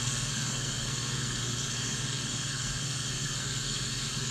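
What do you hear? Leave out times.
Shop heater kicking on.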